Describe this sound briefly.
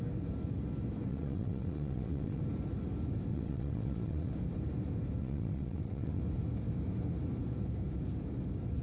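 Steady roar of a Boeing 737-300's CFM56 jet engines and airflow, heard inside the cabin on final approach, with a faint steady whine.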